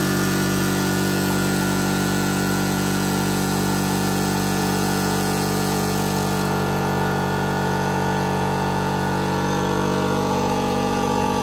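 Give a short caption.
Aldi Workzone 24-litre piston air compressor running loudly and steadily just after switch-on, its motor and pump filling an empty tank.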